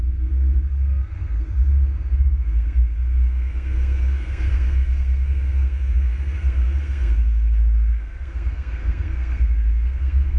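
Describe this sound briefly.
A car driving, with a heavy, steady low rumble and road noise.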